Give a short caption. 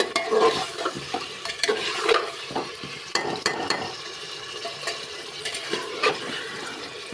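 Steel ladle stirring and scraping cut potatoes through hot spiced oil in an aluminium pressure cooker, with irregular clinks against the pot and the oil sizzling as the potatoes fry.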